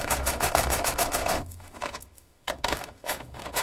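Ratchet wrench clicking rapidly as a fender mounting bolt is backed out, in two quick runs with a short pause a little before halfway.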